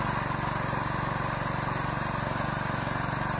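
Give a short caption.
GeoTech PGT 700 tiller's 7 hp four-stroke petrol engine running steadily under load while its tines churn the soil.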